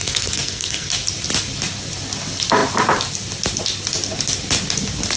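Cumin seeds and chana dal frying in hot oil for a tadka, a scattered run of small crackling pops.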